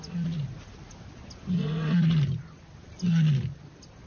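Lioness in heat calling to attract males: three low moaning calls, each falling away at the end, the middle one the longest and loudest.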